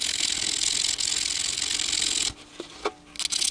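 Hand file scraping across padauk wood in strokes as the bowtie is shaped by hand. One long stretch of filing stops just before two and a half seconds in, and filing resumes about a second later.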